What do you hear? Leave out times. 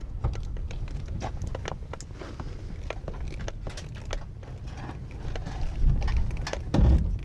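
Small metallic clicks, taps and rattles of a screwdriver and hands working the terminal screws of a plastic-cased Victron SmartSolar MPPT solar charge controller, over a low rumble.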